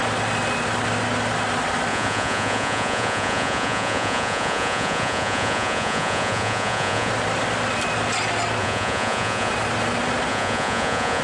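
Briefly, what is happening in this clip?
Log truck's diesel engine running steadily at an even speed with a constant low hum.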